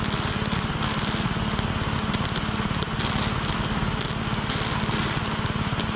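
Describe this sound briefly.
Steady drone of a light aircraft's engine and propeller in cruise flight, heard from inside the cockpit.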